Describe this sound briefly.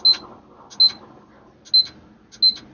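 Sainlogic weather station console beeping at each press of its set button as it steps through alarm settings.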